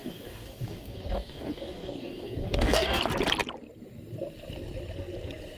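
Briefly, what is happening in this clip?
Scuba regulator breathing heard underwater.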